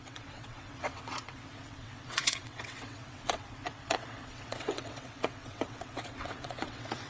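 Irregular small clicks and light taps of a screwdriver backing out the screws of a MacBook Pro's aluminium bottom case, with screws set down into a plastic parts tray, over a steady low hum.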